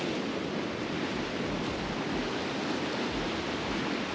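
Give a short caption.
Sea surf washing against a rocky shore: a steady rushing noise with no distinct breaks.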